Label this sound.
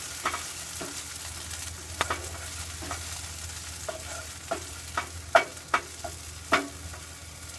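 dishes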